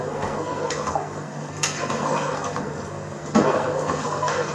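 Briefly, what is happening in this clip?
Steel cookware clanking and scraping: a wide steel lid or tray and a cooking pot knocked together a few times.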